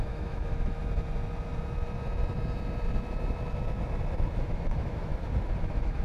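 Heavy wind noise over the microphone on a moving motorcycle, with a Triumph Street Triple's three-cylinder engine holding a steady note underneath.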